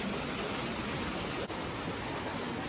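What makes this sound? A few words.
rushing noise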